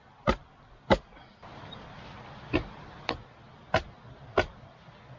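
Hatchet chopping into wood in steady, evenly spaced strokes, about one every half second to two-thirds of a second, with a short pause about one and a half seconds in.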